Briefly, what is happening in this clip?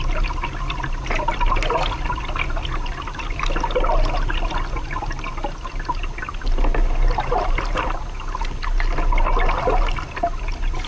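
Water trickling and dripping as a kayak is paddled through calm water, with small splashes from the paddle strokes.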